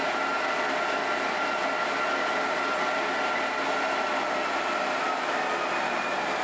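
Weslo Cadence G 5.9 treadmill's drive motor and belt running at top speed: a steady high whine over a rushing hiss, which begins to fall in pitch near the end as the treadmill slows.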